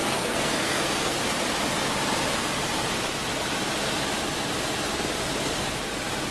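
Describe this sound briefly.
Helicopter cabin noise in flight.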